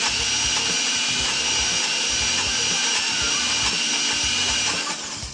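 Countertop blender running on a thick cashew cheese mixture: a steady motor whine that rises as it spins up, holds even, and winds down near the end.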